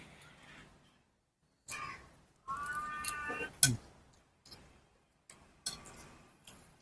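Metal spoon and fork clinking and scraping against a ceramic plate of noodle soup while eating, with a few sharp clinks spread through. A short hummed "hmm" of someone tasting comes about three and a half seconds in.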